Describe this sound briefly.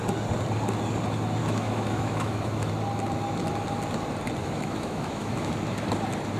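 A 00 gauge model goods train of vans running along the track: a steady low motor hum with the wheels rolling and light, irregular clicks.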